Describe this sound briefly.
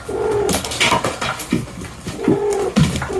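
Kittens pawing and scuffling on a carpet and a fabric-covered cat toy: scattered light scratches, taps and rustles.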